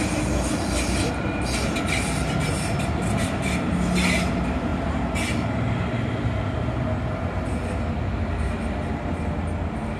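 Hamburg S-Bahn electric train rolling past below, a steady rumble of wheels on the rails. In the first half there are sharp clicks and brief squeals from the wheels.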